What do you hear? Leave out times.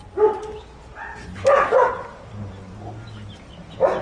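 Dog barking repeatedly, in single barks and quick runs of several, with short pauses between.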